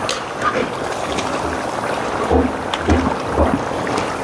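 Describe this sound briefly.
Pieces of pork cooking in a large pan of lard over a wood fire, a steady bubbling sizzle with scattered pops, while the pan is stirred with a long utensil.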